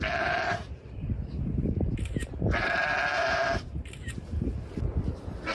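Sheep bleating three times, the middle bleat the longest at about a second, with low rustling between the calls.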